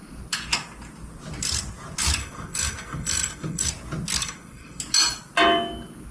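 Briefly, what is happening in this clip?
Ratchet wrench worked in short strokes.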